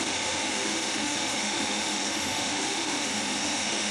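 Cordless battery-powered pressure washer gun running steadily, its motor-driven pump giving a steady whine as the jet sprays into a plastic bucket of water. It has been running for about seven minutes on one battery, which is nearly flat.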